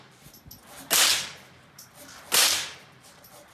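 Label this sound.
rifle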